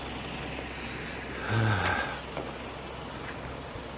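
Steady engine and road noise of a vehicle driving along a dirt road. A man's voice sounds briefly about halfway through.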